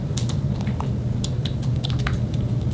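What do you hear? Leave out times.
White slime being pressed, folded and kneaded by hand, giving scattered small sticky clicks and squelches over a steady low hum.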